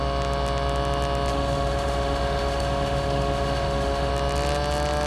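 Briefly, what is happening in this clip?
Small propeller engine running steadily as heard from the aircraft it powers.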